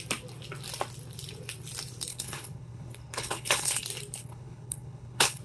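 Craft knife slitting and scraping through a plastic bubble mailer, with bursts of crinkling plastic and one sharp click near the end.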